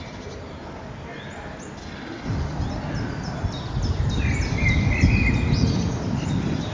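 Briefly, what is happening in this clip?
Several songbirds singing and calling, a scatter of short chirps and trills.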